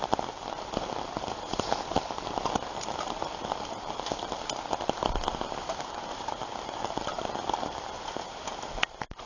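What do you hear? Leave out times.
Steady rain pattering on a tarp and woodland leaves, a dense hiss of small drop ticks.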